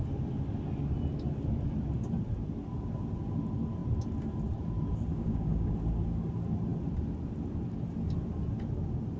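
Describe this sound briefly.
Car engine and road noise heard from inside the cabin while driving: a steady low rumble, with the engine note rising and falling as the car speeds up and slows.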